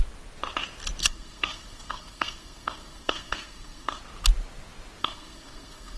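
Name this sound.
footsteps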